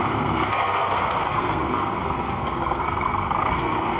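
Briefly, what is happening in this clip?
Concrete mixer truck's diesel engine running steadily.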